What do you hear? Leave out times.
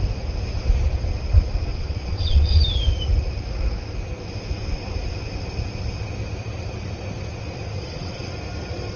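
Steady high-pitched insect chorus droning throughout.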